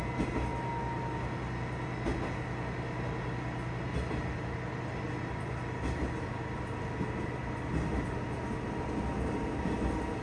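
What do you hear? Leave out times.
Tosa Kuroshio Railway 8000-series diesel railcar running along the line, heard from inside the car. The engine and wheels make a steady low rumble with a faint whine.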